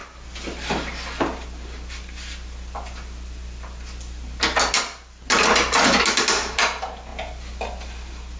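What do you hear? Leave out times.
Wooden blocks, a plywood workpiece and rapid-action clamps being handled and set on a work table.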